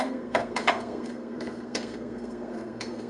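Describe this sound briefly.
Utensil tapping and clicking against a plastic measuring cup while mashing bananas.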